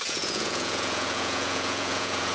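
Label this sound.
lawnmower engine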